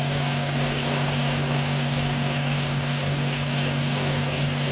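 Aimex DT-6520 high-pressure washer running: its 2.5 HP electric motor and brass plunger pump give a steady, loud hum with an even hiss over it.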